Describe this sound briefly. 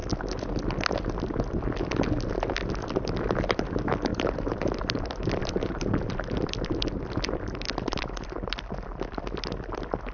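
Steady bubbling, churning water.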